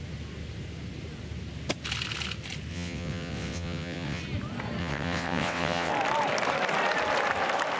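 A golf club striking the ball from the rough in a flop shot, one sharp click about one and a half seconds in. Spectators then call out and the crowd noise swells into cheering and applause as the ball rolls up close to the hole, growing louder toward the end.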